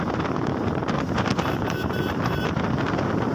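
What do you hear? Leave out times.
Motorcycle engine running at cruising speed, with heavy wind noise on the microphone from riding.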